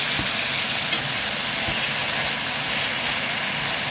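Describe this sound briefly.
Whole peeled tomatoes sizzling steadily in hot oil in a frying pan, with a few light clicks of a metal spatula against the pan as they are pressed and turned.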